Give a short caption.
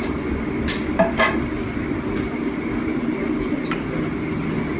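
Scattered clinks and knocks of metal bowls, plates and spoons being handled.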